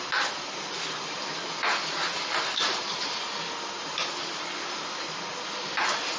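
A spatula stirring a creamy curry sauce in a frying pan, knocking sharply against the pan four times, over a steady hiss.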